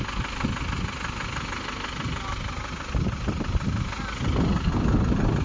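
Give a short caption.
Combine harvester's diesel engine idling steadily, swelling louder briefly a few times.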